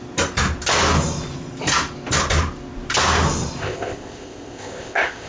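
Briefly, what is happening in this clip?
Pneumatic nail gun firing nails through a wooden frame into the ceiling joists: a dozen or so sharp shots, irregularly spaced, some with a short trailing hiss.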